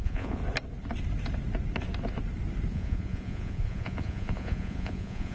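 Steady low wind rumble on the microphone, with irregular crisp crackles of dry leaves as a white-tailed doe steps through the leaf litter.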